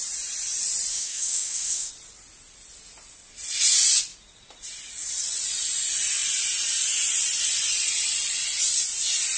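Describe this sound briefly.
Foam gun with a pistol-grade can of adhesive foam hissing steadily as beads of foam are squeezed onto plasterboard, with a few short breaks in the flow.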